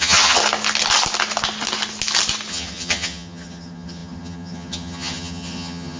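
Trading card pack wrapper crinkling and tearing as it is ripped open, for about three seconds, then quiet with only a few faint ticks as the cards are slid out.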